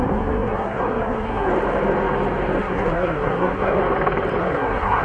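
Mil Mi-26 heavy-lift helicopter in flight: a steady, dense rotor and turbine din with a low drone running underneath.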